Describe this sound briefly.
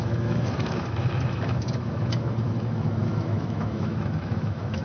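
Turbocharged SR20DET four-cylinder of a 1999 Nissan Silvia S15 Spec R, heard from inside the cabin, pulling away and accelerating, its revs climbing in several long rises and dropping back at each gear change.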